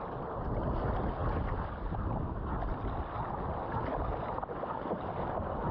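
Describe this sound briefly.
Wind buffeting the microphone over steady rushing and splashing of choppy water along the hull of an Epic V7 surfski under way.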